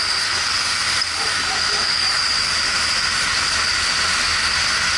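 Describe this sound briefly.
Small homemade oscillating, double-acting steam engine running fast, with a steady hiss of steam.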